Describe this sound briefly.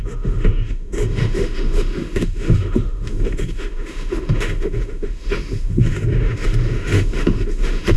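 Ribbed floor carpet being trimmed with a blade and pressed into place on a combine cab floor: irregular scraping, rubbing and clicking of the tool and the mat.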